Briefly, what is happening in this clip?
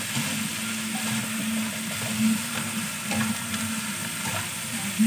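Minced chicken and shrimp with onions sizzling in a frying pan while a spatula stirs and scrapes through them, with a few sharp clicks of the spatula against the pan.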